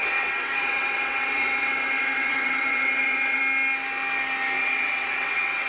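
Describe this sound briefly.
iRobot Scooba floor-washing robot running as it scrubs a wet tile floor: a steady motor whir with a high whine over a lower hum.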